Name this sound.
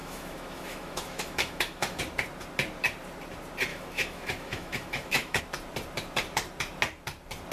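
dough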